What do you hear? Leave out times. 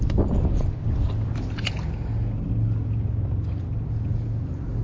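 Wind buffeting the microphone on a fishing boat, with a low steady hum underneath and scattered clicks and knocks from handling rod and reel.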